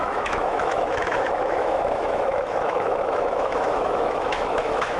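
Skateboard wheels rolling steadily over street asphalt, with scattered sharp clicks and knocks from the board.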